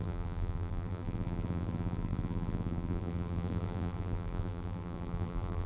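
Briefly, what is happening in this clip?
Royal Enfield Classic 350's single-cylinder engine running steadily at cruising speed, mixed with wind and road rush.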